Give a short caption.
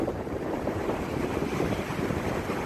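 Waves breaking and washing up a beach in a strong wind, with heavy wind buffeting on the microphone.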